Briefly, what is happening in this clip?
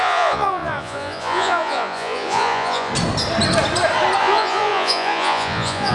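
A basketball being dribbled on a hardwood court, its bounces knocking repeatedly, under the shouts and chatter of spectators and players.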